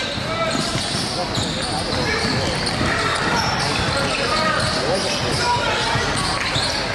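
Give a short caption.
Basketball game sound echoing in a large gym: crowd and player voices over a basketball being dribbled and sneakers squeaking on the hardwood court.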